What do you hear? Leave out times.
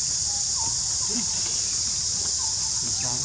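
Steady high-pitched drone of forest insects, with scattered short bird chirps.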